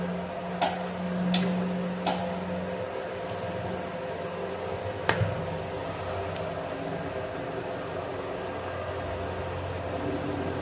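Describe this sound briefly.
Steady low hum from the workbench, with a handful of light clicks and taps as jumper wires are handled and pushed into a solderless breadboard.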